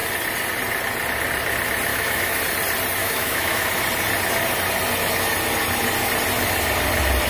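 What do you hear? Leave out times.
Band sawmill running steadily.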